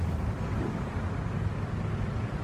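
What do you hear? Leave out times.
Truck engine running steadily under load, driving the hydraulics of a truck-mounted articulated knuckle-boom crane as its three hydraulic boom extensions telescope out, with a steady low hum.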